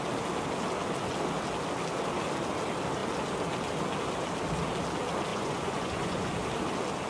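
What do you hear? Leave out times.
Steady rain falling, a dense even hiss of countless drops without a break.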